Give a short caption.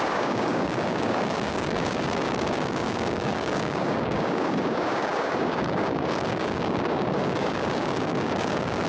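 Steady rush of wind across the microphone, mixed with road noise from a moving car.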